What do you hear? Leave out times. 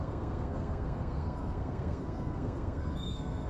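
Steady loud rushing noise of a river rapids raft ride heard from aboard the raft.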